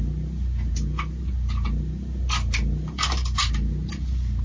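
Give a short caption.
Small, irregular clicks and light knocks of a hand tool working at a hooked walleye's mouth, over a steady low hum.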